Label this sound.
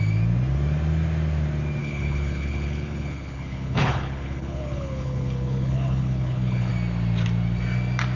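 car engine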